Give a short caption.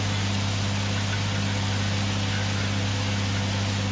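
John Deere 4555 tractor's six-cylinder diesel running steadily under load while it pulls a 635 disk through corn stalks: a deep engine drone under a rushing hiss from the disk cutting through stalks and soil.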